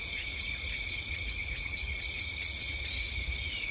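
A chorus of insects trilling steadily at several high pitches, with small chirps flickering over it.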